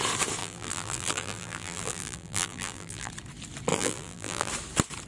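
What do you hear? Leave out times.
Plastic bags crinkling and rustling as a hand rummages through trash, with sharp clicks and clacks of discarded phones and metal phone frames knocking against each other.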